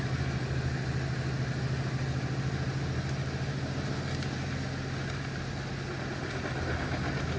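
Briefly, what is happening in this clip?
Large Fendt tractor engine running steadily at working revs, powering a tractor-driven wood chipper that is chipping brash fed in by a crane grab. The chipper adds a constant rushing noise.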